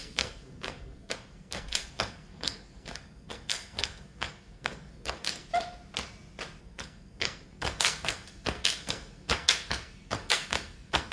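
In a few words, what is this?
hand claps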